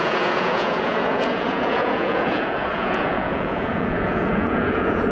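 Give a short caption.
Jet noise of a SoloTürk F-16 fighter in its display: a loud, rushing roar with a slowly falling pitch.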